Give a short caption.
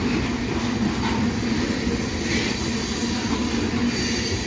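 Freight cars of a long freight train, mostly tank cars, rolling past at close range with a steady rumble of wheels on rail. Thin high wheel squeals come and go as the train slows.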